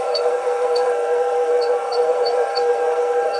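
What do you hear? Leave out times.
CNC router's 800 W spindle running with a steady whine made of several even tones, with light scattered ticks and a couple of faint knocks.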